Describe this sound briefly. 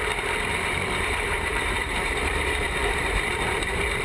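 Small racing kart engine running steadily at speed on a dirt track, heard close up from the car, with wind rumbling on the microphone.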